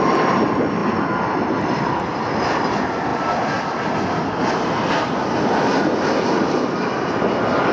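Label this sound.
jet airliner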